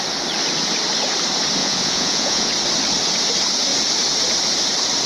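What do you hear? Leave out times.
Steady rush of river water, with a constant high-pitched insect drone over it.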